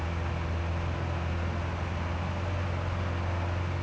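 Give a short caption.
Lamborghini Aventador SV Roadster's 6.5-litre V12 idling steadily with an even, low hum.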